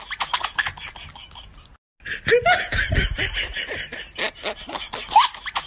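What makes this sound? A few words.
laughter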